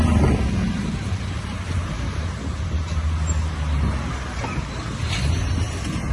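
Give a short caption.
Convertible cars driving past one after another over steady engine and tyre noise, sounding their horns.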